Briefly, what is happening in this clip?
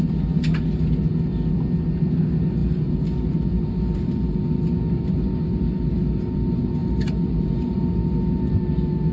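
Cabin noise inside an Airbus A320-214 airliner: a steady low rumble and hum from the aircraft and its engines.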